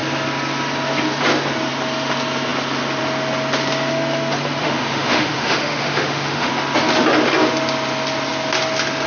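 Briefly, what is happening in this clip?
Hitachi hydraulic excavator running steadily while it grabs and swings logs, with a higher whine that comes and goes.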